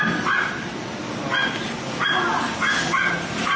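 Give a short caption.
Puppies yapping.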